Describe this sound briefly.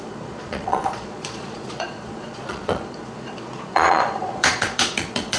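A brown egg knocked against the rim of a glass mixing bowl to crack it.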